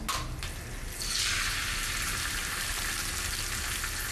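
An egg frying in a skillet, sizzling steadily from about a second in, after a couple of sharp clicks.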